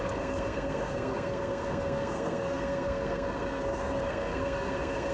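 Steady background hum over a hiss, with a faint constant tone and no distinct events.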